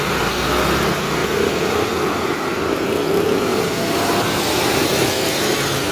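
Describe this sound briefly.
Road traffic: cars and motorcycles running past on a busy street.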